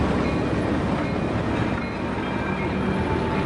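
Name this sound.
train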